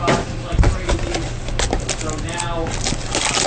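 Cardboard trading-card box and its contents being handled: light rustling and crinkling with a few sharp taps, the loudest about half a second in.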